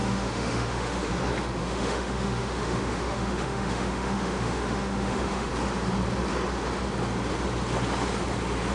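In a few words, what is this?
boat engine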